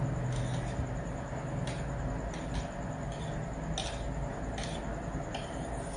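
Small wire whisk beating frothy egg whites in a bowl: faint, irregular clicks and light swishes as the wires tap and scrape against the bowl, a little more than one a second.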